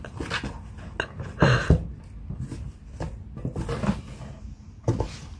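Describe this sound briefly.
Irregular scratchy rustles and scuffs of a cat batting at a wand toy from inside a cardboard box, paws and toy brushing against the cardboard.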